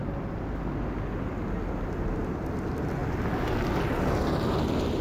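Ford Focus II 1.6 TDCi four-cylinder turbodiesel and its tyres as the car drives past: the engine and tyre noise build to their loudest about three and a half to four and a half seconds in, then fade as it moves away.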